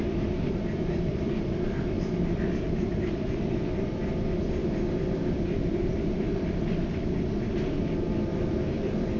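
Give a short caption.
A steady low rumbling drone.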